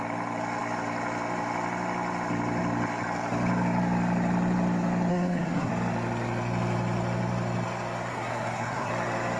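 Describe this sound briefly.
Lamborghini Huracán's 5.2-litre V10 idling through its quad exhaust tips, a steady deep note that shifts a little in tone a few times.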